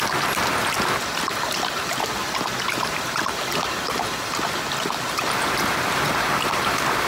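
Dog lapping a drink from a small cup held out to it: a quick, uneven run of faint wet laps and clicks.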